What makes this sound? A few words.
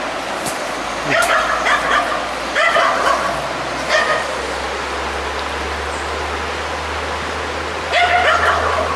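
dog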